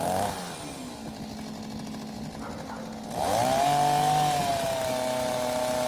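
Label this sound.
cultivator engine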